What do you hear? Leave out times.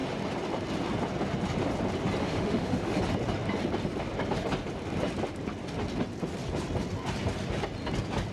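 785 mm narrow-gauge passenger train running, heard from an open coach window: a steady rumble and rattle, with the wheels clicking over the rail joints.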